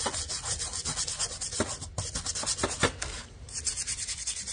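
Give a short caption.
Abrasive being scrubbed by hand against a rusty knife to clean off the rust, a dry rasping in quick back-and-forth strokes with short pauses. A few sharp knocks come as the knife is handled.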